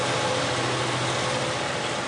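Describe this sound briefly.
Loaded freight wagons rolling past with steady wheel noise.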